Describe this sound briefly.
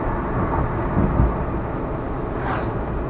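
A car driving along a road, heard as a steady rumble of engine and tyres.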